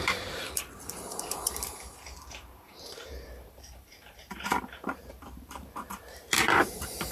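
Scattered clicks, taps and scrapes of a screwdriver and cable being worked into the screw terminals of a small solar charge controller. A sharp click comes at the start and a louder clatter about six and a half seconds in.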